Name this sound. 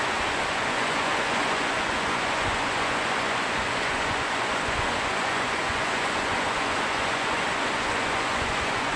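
rain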